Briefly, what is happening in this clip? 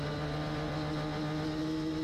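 Yamaha Banshee two-stroke twin-cylinder quad engines running hard across sand, a steady high-revving drone that jumps to a new pitch at a few points.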